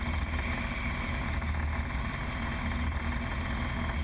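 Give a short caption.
Formula Vauxhall Junior single-seater's engine idling steadily, heard close up from a camera mounted on the car.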